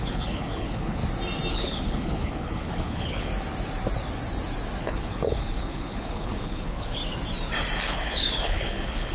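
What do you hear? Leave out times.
Steady high-pitched drone of insects.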